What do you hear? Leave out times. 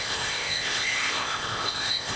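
Handheld circular saw running steadily as it cuts along the edge of a UHMW polyethylene sheet, trimming the excess poly off a boat hull.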